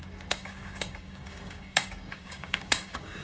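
Scissors snipping through a thin black plastic nursery pot, giving irregular sharp clicks and crackles of the plastic, over a steady low hum. A louder thump comes near the end.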